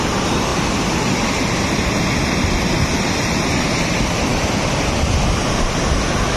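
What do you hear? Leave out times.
Water rushing steadily out through the sluice openings of a concrete weir and churning white over the rocks below.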